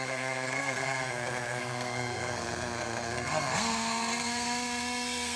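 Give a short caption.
Traxxas Jato nitro RC truck's small glow-fuel two-stroke engine running hard, its pitch rising and falling again and again as it is throttled up and down.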